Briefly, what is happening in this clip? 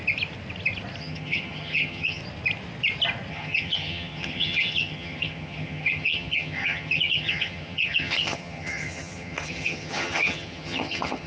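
Young chickens peeping in short, high chirps, again and again.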